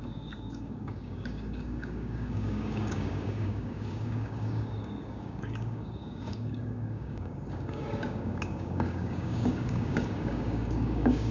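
Wet squishing of fingers working through soupy noodles and tofu on a plate, with chewing and small clicks that grow busier near the end, over a low steady hum.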